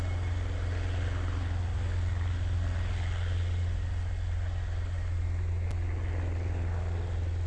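EC725 (H-36) Caracal military helicopter flying low after takeoff: a steady, loud deep rotor beat with turbine noise over it.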